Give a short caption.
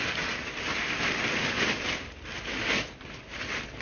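White packing paper crinkling and rustling as it is pulled off a hat by hand.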